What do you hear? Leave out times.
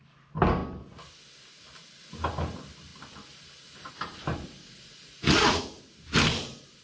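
Irregular knocks, thunks and clicks from handling a Nissan Frontier's plastic wheel well liner and fitting its screws.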